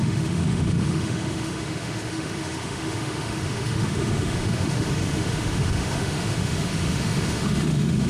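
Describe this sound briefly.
Steady rain falling in a downpour.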